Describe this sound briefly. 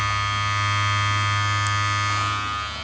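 Electric hair clipper buzzing steadily as it cuts a fade.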